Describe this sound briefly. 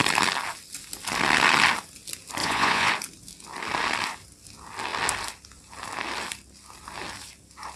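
Dry, brittle soap pieces crushed and crumbled in the hands.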